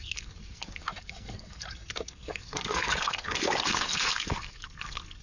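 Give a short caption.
Hands sloshing and splashing in muddy water in a hole in the ground, in irregular bursts.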